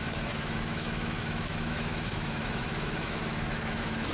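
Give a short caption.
A steady low hum with an even hiss, from a small motor or appliance running in the background, with a few faint ticks.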